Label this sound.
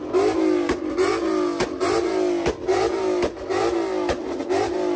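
car engine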